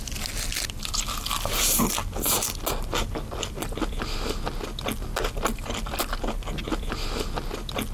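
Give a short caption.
Close-miked eating of a spicy stir-fried webfoot octopus wrapped in a red-leaf lettuce leaf.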